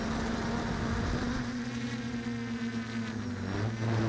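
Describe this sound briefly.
DJI F450 quadcopter's four electric motors and propellers humming steadily as heard from its on-board camera, over a rushing noise.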